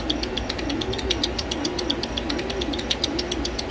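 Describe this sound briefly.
Rapid, steady fine ticking, like a small mechanism.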